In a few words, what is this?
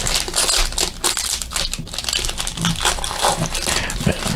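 foil wrapper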